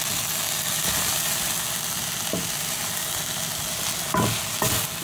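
Onion, tomato, coconut and coriander leaves sizzling steadily in oil in a pan as a wooden spoon stirs them. A few sharp knocks of the spoon against the pan come in the second half, the last three close together near the end.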